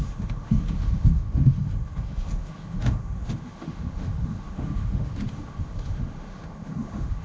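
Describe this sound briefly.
Wind buffeting the camera microphone on an open boat, a heavy uneven low rumble, with a faint steady high hum underneath and a few scattered light clicks and knocks.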